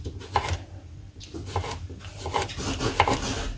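Paring knife slicing a small Turkish cucumber into thin rounds on a cutting board: a quick, uneven run of soft cuts, each stroke tapping the board.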